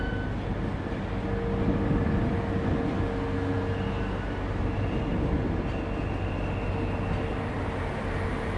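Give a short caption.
Freight train's container flat wagons rolling past, a steady rumble of wheels on rail.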